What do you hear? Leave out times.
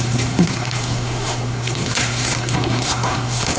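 Close-miked eating sounds from a chicken McNugget being picked up, dipped in a sauce cup and chewed: scattered sharp clicks and soft crinkles.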